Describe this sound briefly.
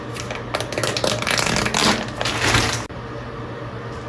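Plastic sachet packaging being handled: a few light clicks and taps.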